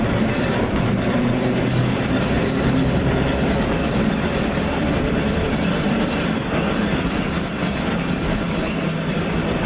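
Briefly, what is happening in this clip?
Restored electric interurban car running along the track, heard from inside its front cab: a steady rumble of the car and its wheels on the rails.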